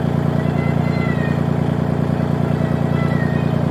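A tractor engine running steadily at idle, a constant low hum. Faint high chirps sound twice over it, about a second in and again around three seconds.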